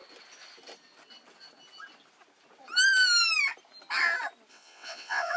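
Three-week-old sled dog puppies whining and yelping as they play: a long high-pitched whine that drops at the end about three seconds in, a short yelp a second later, and another whine near the end, over soft scratching of paws on the wooden floor.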